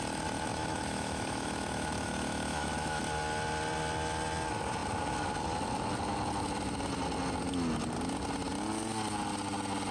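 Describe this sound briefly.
Two-stroke motorized bicycle engine running as the bike rides along.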